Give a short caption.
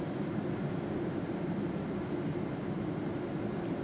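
Steady cabin noise inside a Boeing 777-200ER taxiing, its engines running at low power: a constant low hum and rumble that does not change.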